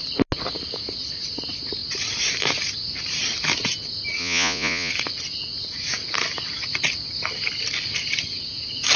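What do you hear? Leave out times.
Steady high-pitched chirring of night insects such as crickets runs without a break. Over it come scattered short crackles and rustles of dry leaves and soil being handled.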